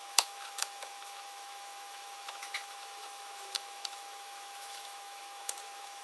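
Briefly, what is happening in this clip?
Scattered faint clicks and taps of hands and tools on a plastic coolant header tank and its hose clips as the hoses are worked off, a few sharper clicks standing out, over a faint steady tone.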